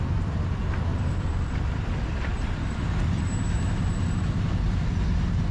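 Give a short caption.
City street traffic.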